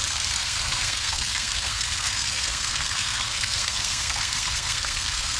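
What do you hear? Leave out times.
Small cascade of water pouring steadily onto sand, a continuous splashing flow.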